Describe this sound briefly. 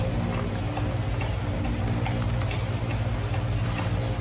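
A sheet of paper being folded and creased by hand, giving soft, irregular clicks and taps over a steady low hum.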